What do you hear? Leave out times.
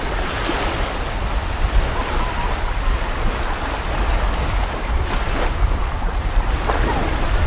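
Small waves breaking and washing up on a sandy shore, the surf noise rising and falling, with wind rumbling on the microphone and faint voices of people nearby.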